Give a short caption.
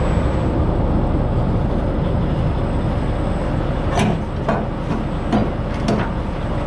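Semi truck's diesel engine idling steadily.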